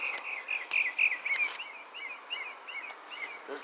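A bird chirping in a quick series of short, repeated chirps, about three a second, tailing off after about three seconds.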